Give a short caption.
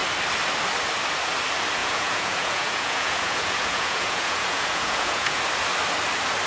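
Steady rush of ocean surf breaking on the shore.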